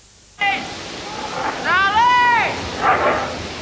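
A cat meowing: a short meow about half a second in, then a longer meow about two seconds in that rises and falls in pitch.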